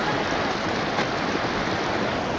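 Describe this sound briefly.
Flash-flood water rushing down a dirt street, a steady, even rush of moving water.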